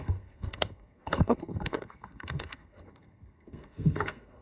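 Hands coating raw chicken pieces in flour in a glass bowl: irregular light clicks and taps.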